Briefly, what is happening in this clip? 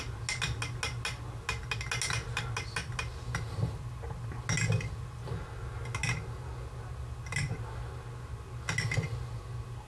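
A stirring utensil clinking and tapping against the inside of a glass cup while mixing glitter into hot, liquid soft-bait plastic.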